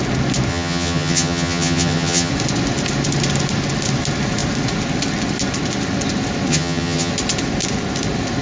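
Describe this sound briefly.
Wood fire crackling in a raised metal fire pit: many irregular sharp pops and snaps from the burning branches over a steady low background.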